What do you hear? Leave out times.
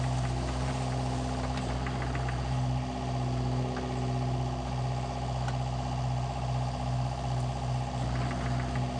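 Diesel engine of a John Deere 50G mini excavator running steadily under work, with higher tones above the engine hum that shift in pitch as the arm and bucket move.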